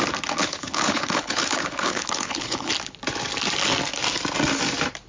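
Clear plastic wrapping crinkling and tearing as it is pulled off a poster tube, with brief pauses about three and five seconds in.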